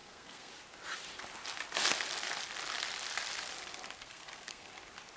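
Handling noise: crackly rubbing and light clicks of hands and camera moving over a laptop's plastic case, with a louder rustle about one and a half seconds in.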